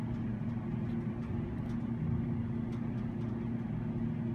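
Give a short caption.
Atlanta Oiltronic hydraulic elevator running, heard from inside the cab: a steady low hum with a pitched drone.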